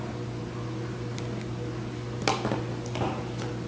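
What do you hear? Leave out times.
Scattered light clicks and taps of plastic markers being picked up and set down against a plastic marker case, about a dozen in all, over a steady low hum.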